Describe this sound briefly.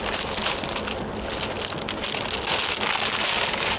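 Irregular crinkling and rustling of packed suit pieces being handled and unfolded.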